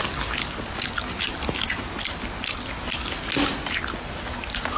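A person chewing and biting charcoal-grilled pig's trotter close to the microphone: short, irregular mouth clicks.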